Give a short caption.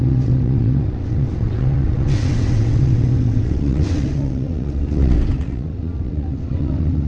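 City bus driving, heard from inside: the Volvo B290R's rear-mounted diesel engine runs under load, its pitch stepping up and down as it pulls through the gears.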